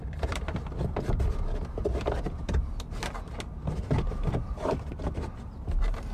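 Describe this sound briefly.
Thin dash cam power cable being pressed into the gap along the vehicle's headliner by hand: irregular clicks, taps and rustling of the wire and fingers against the headliner and plastic trim.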